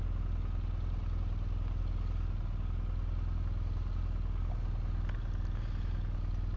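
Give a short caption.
BMW R1200GS boxer-twin engine running at low revs as the motorcycle rides slowly over dirt, with scattered knocks and clicks from the bike over the rough ground.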